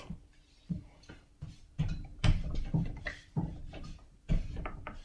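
Handling sounds at an ironing board: a steam iron set down and pressed onto fabric, with irregular soft knocks and fabric rustling.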